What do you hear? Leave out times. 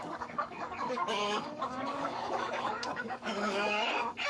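A mixed flock of laying hens, Rhode Island Reds, Barred Plymouth Rocks and Black Australorps among them, clucking and murmuring continuously, many birds calling over one another.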